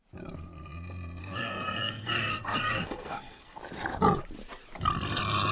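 Domestic pig snorting and squealing. Pitched squealing grunts come first, then a run of short noisy snorts, and a louder drawn-out squeal starts about five seconds in.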